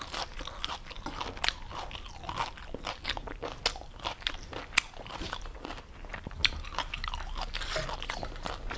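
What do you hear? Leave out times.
Close-miked crunching and chewing of freshly deep-fried shrimp and pork wontons, the crisp fried wrappers crackling with each bite.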